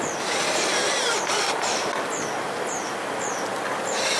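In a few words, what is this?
cordless drill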